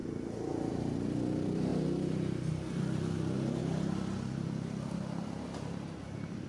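A motor vehicle's engine passing, a steady low hum that grows louder about a second in and fades away over the last couple of seconds.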